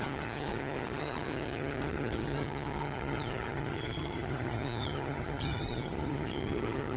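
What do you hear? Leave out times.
Bombardier Global 5000 business jet's twin Rolls-Royce BR710 turbofans at takeoff power as it climbs away, a dense, steady rumble of jet noise.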